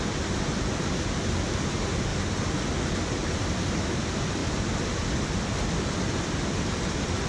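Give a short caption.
Water pouring over a low concrete weir into a pool: a steady, unbroken rush.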